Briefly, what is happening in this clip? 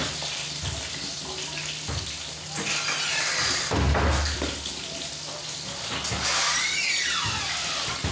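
Cookware clatter at a gas stove.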